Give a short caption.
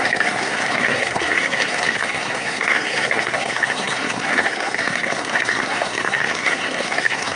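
Water running steadily through a small irrigation ditch between flooded rice paddies.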